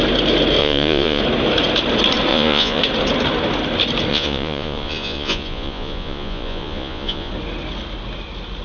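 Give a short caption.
5-inch gauge Maxitrak Planet miniature locomotive running over loose, unjoined track panels: the wheels click and clatter irregularly at the rail ends, over a low steady hum.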